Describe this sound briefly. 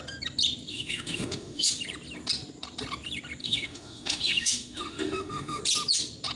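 Caged lovebirds chirping: sharp, short high-pitched calls at irregular intervals throughout, some in quick pairs.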